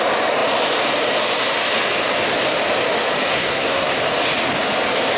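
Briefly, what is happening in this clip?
Sikorsky CH-53 heavy helicopter running on the ground, its turboshaft engines and spinning rotors making a loud, steady roar.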